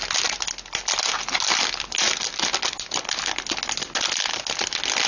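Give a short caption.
Plastic packaging crinkling and tearing as it is opened and handled, in a busy run of crackles with a few short pauses.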